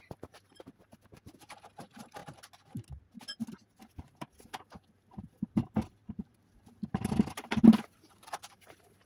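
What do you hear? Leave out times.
Runny small-aggregate concrete being tipped from a plastic bucket into a chute in the base of a hollow steel patio post and worked in by hand: irregular knocks and scrapes.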